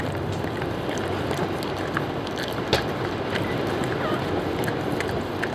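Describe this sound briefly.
Shiba Inu mother licking a newborn puppy: faint wet licking and smacking clicks, scattered through.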